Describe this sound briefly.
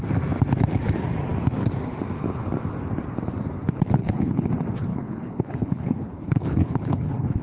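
Aerial fireworks display going off without a pause: many bangs and crackles overlapping one another.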